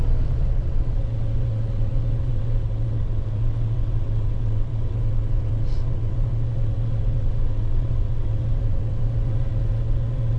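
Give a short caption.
1974 Plymouth Valiant's engine catching on a cold start.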